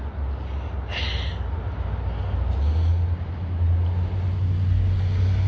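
Wind buffeting the microphone as a low rumble that grows stronger about halfway through, with a brief hiss about a second in.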